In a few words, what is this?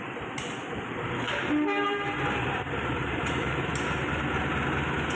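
diesel locomotive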